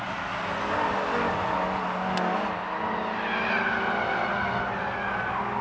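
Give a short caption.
Track-day cars running hard on a race circuit.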